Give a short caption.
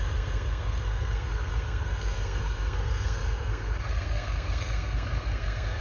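A motor running steadily.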